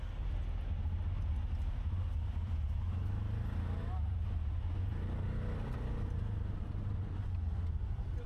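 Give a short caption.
Auto-rickshaw (tuk-tuk) running through traffic, heard from inside its open passenger cabin: a steady, heavy low rumble of its small engine and the road, with wind on the microphone.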